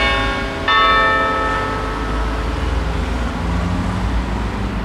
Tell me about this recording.
The bells of Lancaster Town Hall. Recorded using the built-in microphones of a Tascam DR-40 in coincident pair with windshield.